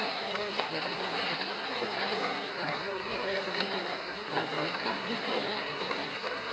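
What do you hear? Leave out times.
Heavy hailstorm: hailstones and rain pelting down, a loud steady clatter made of countless small impacts.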